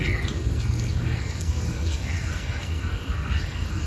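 Short, high chirping calls, several of them scattered through, over a steady low rumble of outdoor background noise.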